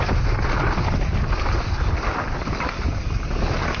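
Mountain bike descending a rough dirt trail at speed: wind buffeting the action camera's microphone over a steady low rumble of tyres on dirt, with frequent rattles and knocks from the bike over the bumps.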